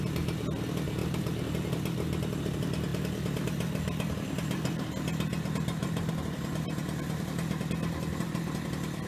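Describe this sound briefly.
Husqvarna 3120 XP two-stroke chainsaw idling steadily.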